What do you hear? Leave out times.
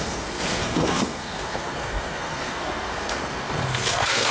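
Water sloshing and splashing as elephants wade in a river.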